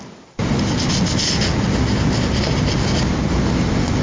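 A knife sawing into a crusty bread roll, making faint scratchy strokes over a steady background hiss. They begin about half a second in, after a moment of silence.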